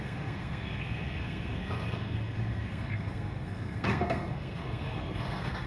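Noise from a nearby automobile workshop: a steady low rumble, broken about three and a half seconds in by a single loud bang that rings briefly.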